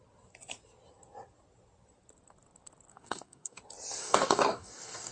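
Small clicks and ticks of a screwdriver and metal screws as the screws go back into an electric scooter's blinker cover, with a sharper click a little after three seconds in. About four seconds in, a second of crackly rustling and scraping follows as parts are handled.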